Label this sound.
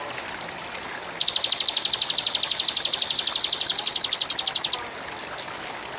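prinia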